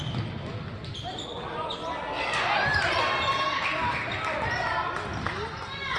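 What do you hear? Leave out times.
A basketball being dribbled on a hardwood gym floor during play, with players and spectators calling out, echoing in a large gym.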